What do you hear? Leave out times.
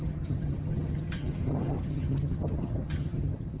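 Wind buffeting the microphone: a steady, gusting low rumble with a few faint clicks.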